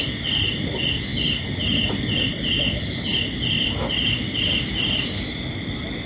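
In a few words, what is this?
cricket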